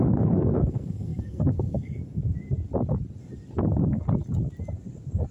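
Footsteps crunching on gravel, a handful of separate scuffing steps, after a second of loud rumbling noise on the microphone.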